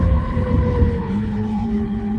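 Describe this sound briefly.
Electric train's inverter-driven traction motors whining, dropping steadily in pitch as the train brakes to a stop at a platform, heard from inside the carriage over the low rumble of the wheels.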